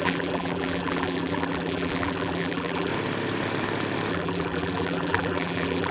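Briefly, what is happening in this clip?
Heavy recovery truck's diesel engine running at low speed, heard from inside the cab.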